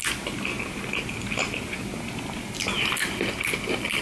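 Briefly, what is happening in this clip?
Close-miked chewing of a mouthful of sushi roll.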